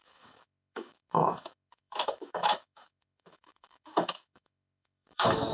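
A few short murmured vocal sounds over near silence, then a domestic electric sewing machine starts stitching about five seconds in and runs steadily.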